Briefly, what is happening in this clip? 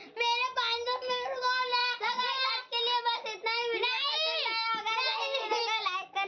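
Two children's high-pitched voices squealing and laughing without a break, shrill held cries that rise and fall in pitch.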